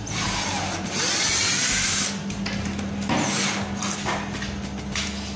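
Electric circular saw mounted under a plywood table, its motor running with a steady hum. There is a louder stretch of noise from about one to two seconds in.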